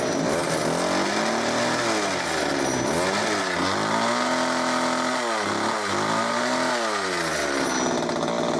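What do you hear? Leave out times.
Small two-stroke engine of a 1996 Sabre HTS-43 petrol hedge trimmer running with a freshly rebuilt carburettor.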